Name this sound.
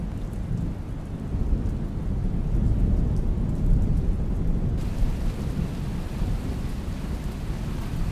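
thunderstorm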